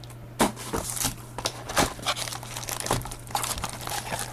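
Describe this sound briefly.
Plastic shrink wrap crinkling and tearing as a sealed trading-card box is unwrapped and opened, in a run of irregular sharp crackles.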